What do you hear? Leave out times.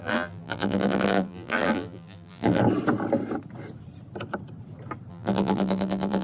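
Repeated sharp blows of a mallet on pine joinery, driving tenons and a locking wedge into their mortises.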